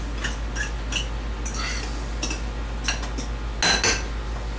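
A spoon stirring cream-style corn in a mixing bowl, with quick scraping clicks against the bowl and two louder clinks about four seconds in.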